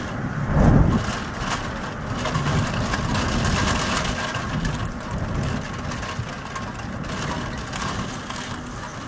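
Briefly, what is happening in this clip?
Heavy rain beating on window glass in gusting wind: a steady noise that swells and falls.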